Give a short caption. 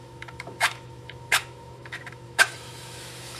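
A match struck several times, sharp scratching clicks.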